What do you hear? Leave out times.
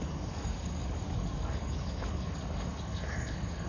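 Insects calling in tropical greenery: a steady high-pitched drone.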